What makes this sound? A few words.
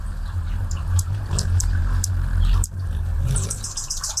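hummingbird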